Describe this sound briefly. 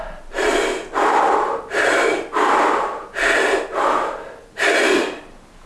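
A man breathing hard and forcefully while grinding through a heavy set of barbell back squats.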